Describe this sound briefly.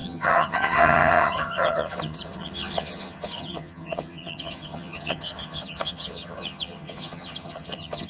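Native chicken chicks peeping in a stream of short high cheeps, with small ticks of beaks pecking at crumbled feed.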